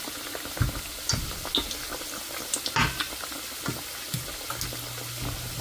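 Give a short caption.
Chicken wings cooking in a pot of bubbling liquid, a steady bubbling hiss. Scattered small clicks run throughout.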